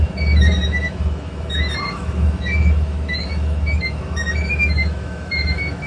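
Boat's outboard motor running under way, a steady low rumble heard from inside the wheelhouse, with short high-pitched beeping notes scattered over it.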